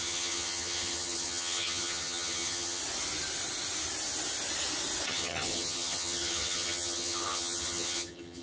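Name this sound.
spray can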